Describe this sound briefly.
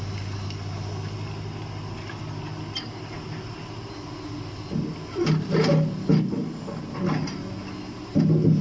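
Liebherr 944 hydraulic excavator's diesel engine running steadily under load.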